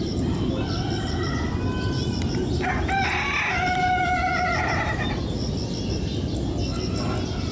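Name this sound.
rooster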